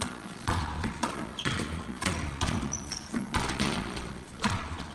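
Basketball bouncing on a hardwood gym floor: several sharp bounces at uneven intervals as players dribble and shoot.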